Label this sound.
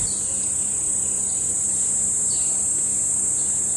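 insects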